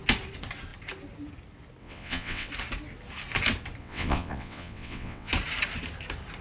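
Irregular rustles, taps and clicks of a shoe box and its wrapping being handled during an unboxing.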